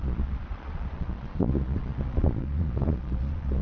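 Wind buffeting the microphone: a loud, gusting low rumble, with some rustling.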